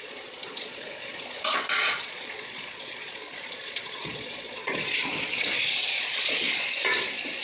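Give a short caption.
Chopped onions, tomatoes and green chillies frying in oil in a steel pot.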